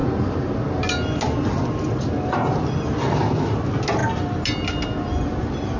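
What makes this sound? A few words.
tongs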